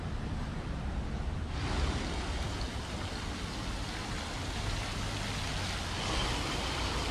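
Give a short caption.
City street traffic: a steady wash of passing cars and road noise. Its loudness and tone shift abruptly several times.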